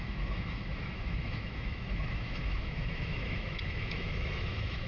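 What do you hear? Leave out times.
Wind buffeting an action camera's microphone on a kayak, a steady low rumble.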